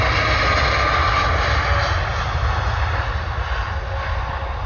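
Boeing 787 Dreamliner's twin turbofan engines at takeoff power during the takeoff roll, passing by: a loud jet rumble with a whine that falls in pitch as the aircraft goes past, the sound fading as it moves away down the runway.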